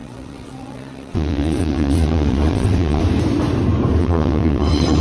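Train rumbling over a railway viaduct, loud and low, starting suddenly about a second in. Near the end a high, steady squeal of wheels on the rails joins it.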